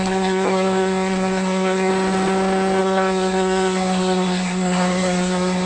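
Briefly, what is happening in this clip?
Radio-controlled model plane's motor and propeller heard from on board in flight: a loud, steady buzzing hum under wind rush.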